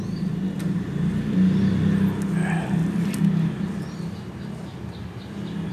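A steady low engine hum runs throughout, with a few faint, short, high bird chirps. There is a brief rustle about two and a half seconds in.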